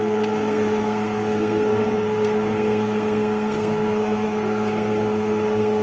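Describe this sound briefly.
Steady electrical hum at one constant pitch from a running motor or appliance, with a few faint clicks of people eating with their hands.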